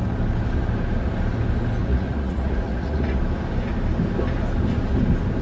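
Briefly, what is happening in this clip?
Tour boat's engine running at a steady low drone.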